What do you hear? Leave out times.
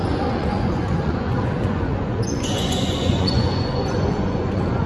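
Basketball bouncing on a gym floor, echoing in a large sports hall.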